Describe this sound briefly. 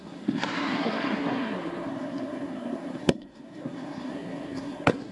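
Pyro Demon 'Mind Bender', a 2-inch 1.4G consumer super finale cake, firing: three sharp shot reports.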